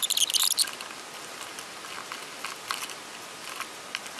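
Hands handling small parts at a workbench: a burst of rustling and clicking for about the first second, then sparse faint ticks and taps as a small circuit board is laid on the mat and a soldering iron is lifted from its stand.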